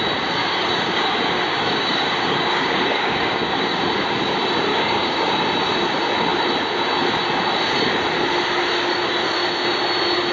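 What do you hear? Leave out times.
Boeing 747-400 freighter's four jet engines running at low power as it taxis onto the runway.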